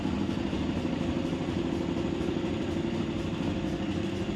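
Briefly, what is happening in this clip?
Hitachi EX5500-5 mining excavator's diesel engines running steadily with a deep drone.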